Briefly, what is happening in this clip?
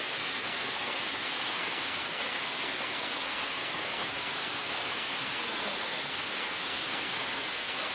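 Steady rush of fast-flowing river water, a constant loud noise without change.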